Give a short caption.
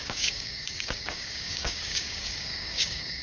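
Night insects chirring in two steady high-pitched tones.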